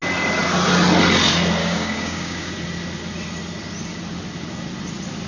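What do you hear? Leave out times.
Road traffic.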